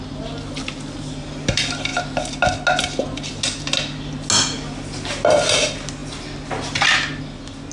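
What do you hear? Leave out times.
Silicone spatula scraping and tapping against a glass mixing bowl and a chopper bowl as chopped peppers are scraped into minced meat: scattered light clicks and knocks.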